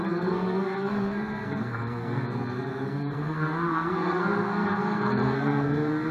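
Several stock car engines running at race pace around an oval track, their pitches overlapping and rising and falling as the cars accelerate and ease off through the bends.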